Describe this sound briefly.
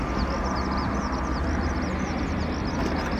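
Distant De Havilland Canada Dash 8-400 on final approach: the steady drone of its two Pratt & Whitney PW150A turboprops and six-blade propellers, growing slowly louder as it nears.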